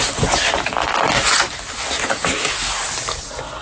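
A picture book being handled and its page turned: a cluster of papery rustles and light knocks in the first second and a half, then a few faint handling sounds.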